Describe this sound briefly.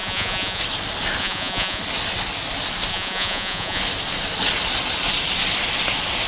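Marinated chicken pieces frying in oil and butter in a pan over a high gas flame.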